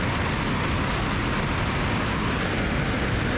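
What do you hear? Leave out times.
Steady, loud rushing of a glacial river flowing below a bridge, unbroken throughout.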